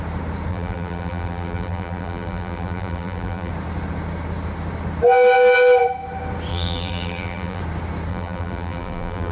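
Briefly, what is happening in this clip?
KiHa 261 series diesel railcar idling.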